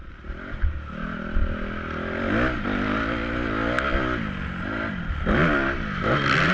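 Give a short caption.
Motocross bike engine under hard racing throttle, its revs climbing and falling over and over through the gears, with several brief drops in sound. Wind rumbles on the helmet camera's microphone throughout.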